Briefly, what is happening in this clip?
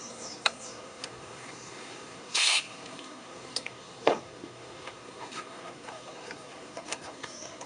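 Small birds chirping in the background while someone works at an amplifier circuit board.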